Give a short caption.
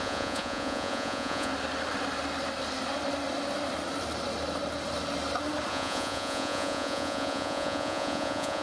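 JCB tracked hydraulic excavator running steadily while it digs and lifts soil, its diesel engine and hydraulics giving a constant drone.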